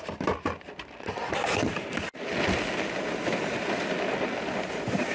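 Heavy rain on a car's windscreen and body, heard from inside the car, with wind. A few sharp knocks come in the first two seconds, then a brief gap, and after it a steady rush of rain.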